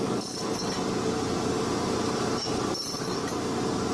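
Abrasive Machine Tool Co. Model 3B surface grinder running, its abrasive wheel grinding a forged steel knife blade while the table feeds automatically in slow mode. A steady, even hum with a constant hiss. The wheel is due for dressing.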